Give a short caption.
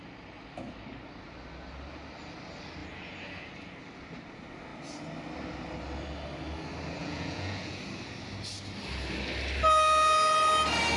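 Fire engine (pumper) pulling out.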